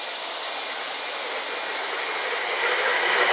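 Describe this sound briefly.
Double-deck electric intercity train approaching and passing at speed, its wheels clicking over the rail joints.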